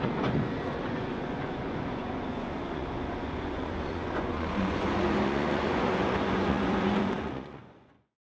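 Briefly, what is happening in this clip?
Diesel engines of a Liebherr R950 SME crawler excavator and a Volvo articulated dump truck running steadily as the excavator dumps soil and stones into the truck's body, with scattered knocks of stones landing in the bed.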